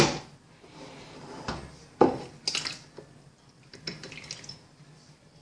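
Raw tuna cubes tipped from a plastic colander into a glass bowl of lime juice: a handful of separate knocks of plastic against glass and wet splashes as the fish drops into the juice.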